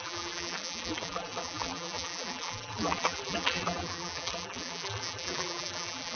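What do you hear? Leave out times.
Chopped onions sizzling in hot oil in a metal karahi at medium heat, still pale before browning, as a spatula stirs them and scrapes against the pan.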